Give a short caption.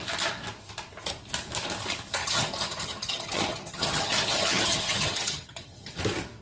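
Unpacking a plastic shower caddy by hand. Cardboard box handling and knocks give way to the clear plastic wrap rustling and crinkling as it is pulled off the caddy, with light clicks and taps of hard plastic.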